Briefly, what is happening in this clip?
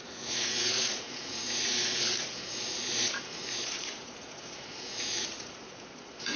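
A Jacob's ladder fed by a 15 kV transformer, its arc buzzing with a mains hum. About ten separate arcs.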